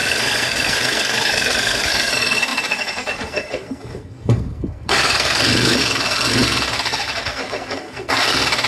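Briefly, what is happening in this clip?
Makita HM1306 electric demolition hammer running on and off as its trigger is worked.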